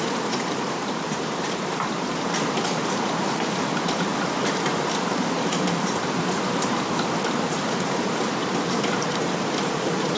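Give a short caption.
Steady rain falling, with scattered sharp drops tapping irregularly on hard surfaces.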